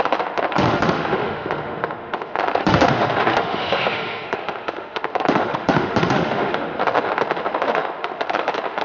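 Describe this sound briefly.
Aerial firework shells bursting.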